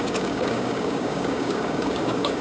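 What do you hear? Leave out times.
A spoon scraping mashed potatoes out of a stainless steel saucepan: faint, irregular light clicks and taps of the utensil against the metal pan.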